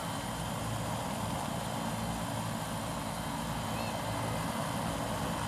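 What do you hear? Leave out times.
Helicopter turbine engine running up after start.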